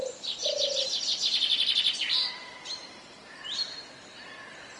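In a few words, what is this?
birds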